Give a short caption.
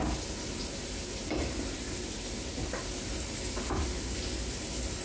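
Flour-dredged beef short ribs searing in hot oil, a faint steady sizzle, with several short knocks from things being moved on the counter.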